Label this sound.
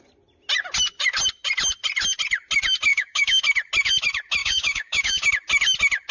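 francolin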